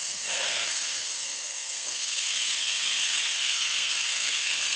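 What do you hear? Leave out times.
A steam locomotive gives a short whistle blast.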